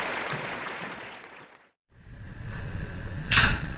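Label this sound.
applause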